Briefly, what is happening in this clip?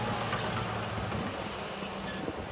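Heavy diesel engines of bulldozers and a dump truck running under load, the engine note shifting up and down several times as they work.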